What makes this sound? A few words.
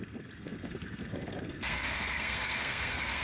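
train horn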